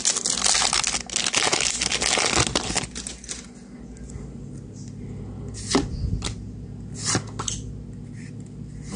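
Foil trading-card booster pack being torn open and crinkled, a dense crackling rustle lasting about three and a half seconds, then a few scattered light clicks and taps.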